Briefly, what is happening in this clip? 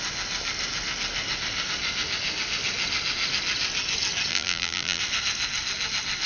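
Early-1960s Playcraft electric model tank locomotive running round the track with a train of freight cars, making a steady, rapid rattling transmission noise that comes from the gearbox in front of its motor.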